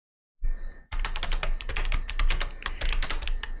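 Typing on a computer keyboard: after about half a second of dead silence, a fast, irregular run of key clicks that goes on without a break.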